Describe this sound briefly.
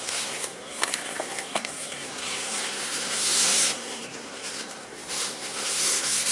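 Paper towel rubbed briskly over a metal chainsaw guide bar, wiping it clean in runs of quick back-and-forth strokes.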